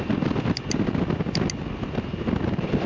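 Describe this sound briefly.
Wind buffeting the microphone of a moving 125 cc scooter, a loud, gusty rumble mixed with road noise.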